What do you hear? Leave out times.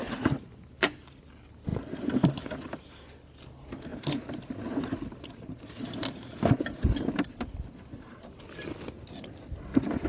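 Handling noise of a magnet-fishing rope pulled out of a plastic bucket with gloved hands: irregular rustling with scattered knocks and clicks.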